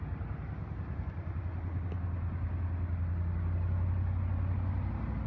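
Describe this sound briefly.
Heavy engine running steadily.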